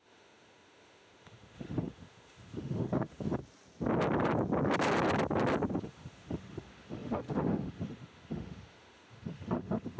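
Wind gusting over the microphone in irregular buffeting blasts, the strongest lasting about two seconds in the middle.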